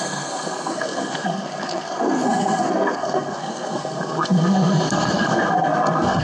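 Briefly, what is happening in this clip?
Underwater sound on a scuba dive: a low water hiss and gurgle.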